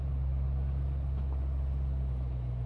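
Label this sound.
vehicle engine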